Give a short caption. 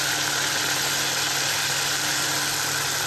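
Beef broth ladled slowly into a hot pot of caramelized sugar, garlic and onion, sizzling and bubbling hard and steadily. A steady low hum runs underneath.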